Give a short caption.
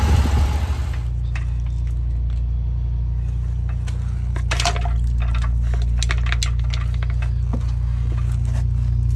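Van-mounted high-pressure drain jetter's petrol engine running loudly.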